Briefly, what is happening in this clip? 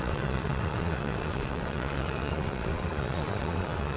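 Intermodal well cars of a freight train rolling past steadily, a continuous noise of steel wheels on rail with no break.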